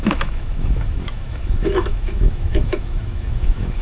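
A handful of irregular clicks and ticks from a fishing reel and rod being worked while a hooked catfish is fought, over a steady low rumble.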